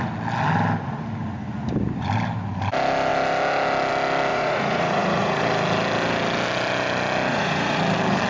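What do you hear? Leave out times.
Pickup truck engines revving hard as the trucks churn through deep mud, the pitch rising and falling.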